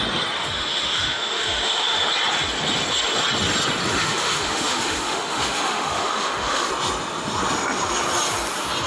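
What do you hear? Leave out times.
Cessna 550 Citation II business jet flying past low, its twin Pratt & Whitney Canada JT15D turbofans giving a high whine over a broad jet rush.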